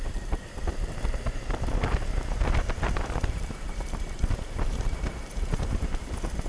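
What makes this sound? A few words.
wind noise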